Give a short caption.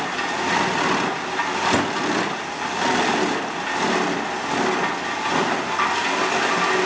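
Truck-mounted Mus-Max wood chipper chipping logs.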